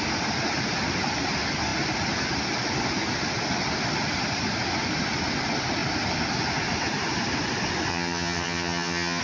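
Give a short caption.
Steady rush of floodwater overflowing a river check dam and pouring over the weir.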